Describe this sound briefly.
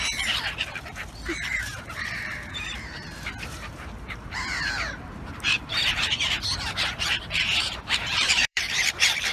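A flock of black-headed gulls calling over and over in harsh, overlapping cries as they crowd in to be fed.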